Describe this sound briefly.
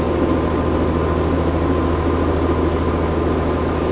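Narrowboat engine running steadily.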